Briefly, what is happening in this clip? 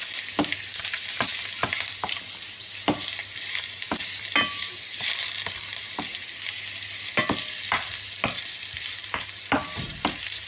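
Sliced garlic sizzling and crackling in hot olive oil in a stainless steel frying pan, with a wooden spoon stirring and scraping against the pan.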